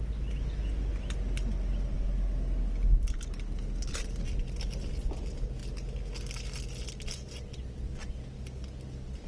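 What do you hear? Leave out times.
Box cutter slicing through a rubber seal strip in short scraping cuts with scattered clicks.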